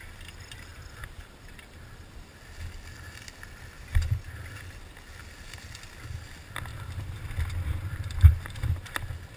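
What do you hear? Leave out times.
Giant Faith 2 downhill mountain bike rolling fast over rough, rocky dirt, heard through a GoPro's waterproof housing: a steady low rumble of tyres and frame vibration with several sharp knocks from bumps.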